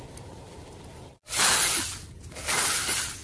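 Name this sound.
drill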